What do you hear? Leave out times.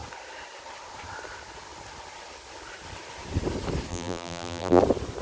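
Wind buffeting the microphone.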